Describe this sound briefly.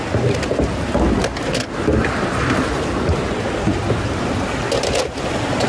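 River water rushing over the stones.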